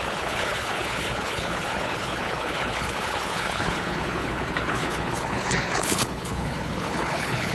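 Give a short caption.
Hitachi hydraulic excavators' diesel engines running steadily while an excavator bucket breaks up a boat hull, with sharp cracks and crunches of the breaking hull scattered through, several times.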